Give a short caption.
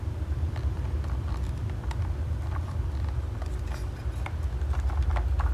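Light clicks and taps of a plastic toy tractor with a loader arm being handled and turned over in the hands, over a low steady hum.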